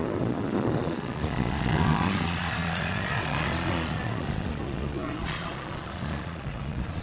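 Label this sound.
motorcycle engine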